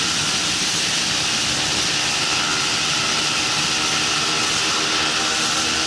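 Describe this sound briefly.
Bajaj Pulsar 200 NS single-cylinder engine running hard at racing revs, heard from onboard: the pitch climbs.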